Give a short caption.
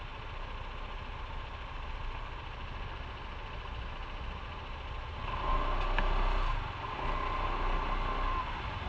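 Motorcycle engine running steadily.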